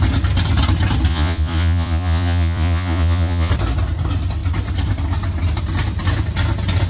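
1958 Chevrolet Nomad's V8 engine idling, a loud, steady low rumble.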